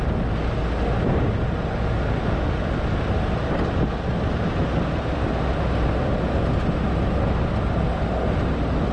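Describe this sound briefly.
Steady rumble of a vehicle being driven: engine, tyre and wind noise with a heavy low end, unchanging throughout.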